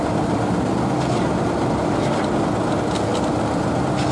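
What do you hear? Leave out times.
Queued concrete mixer trucks idling, a steady diesel hum with one constant droning tone.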